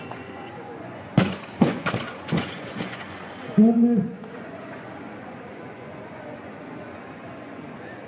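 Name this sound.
barbell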